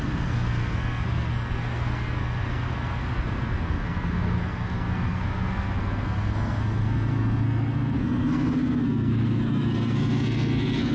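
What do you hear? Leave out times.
Road traffic: a steady low rumble of vehicle engines.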